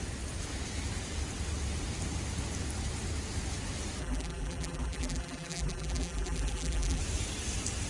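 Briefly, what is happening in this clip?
Heavy rain falling on a wet paved road, drops splashing on the surface in a steady hiss with a low rumble underneath.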